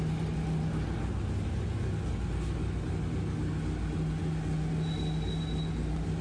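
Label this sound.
motorcycle exhaust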